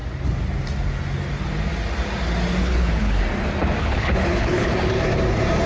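A car passing along the street, its engine and tyre noise growing steadily louder as it approaches. Two short clicks come a little past halfway.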